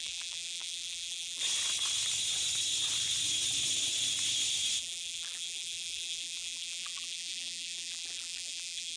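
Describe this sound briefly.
A steady, high-pitched drone from a chorus of forest insects fills the air.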